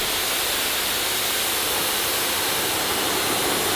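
Karcher K2 electric pressure washer's jet spraying steadily against a rendered wall, a constant hiss of water spray.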